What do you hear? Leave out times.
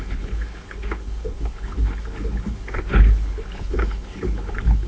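Sea water slapping and sloshing against a paddle ski's hull in choppy water, with irregular knocks and thumps on the hull.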